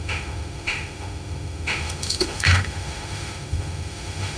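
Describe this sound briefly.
Soft clicks from handling a pocket lighter and a dubbing needle.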